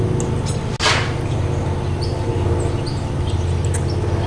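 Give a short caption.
A few light metallic clinks of hand tools against the valve tappets and adjusting screws of a Willys F-134 Hurricane engine as the exhaust valve lash is checked and set.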